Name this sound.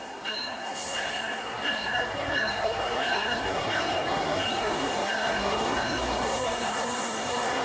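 train horn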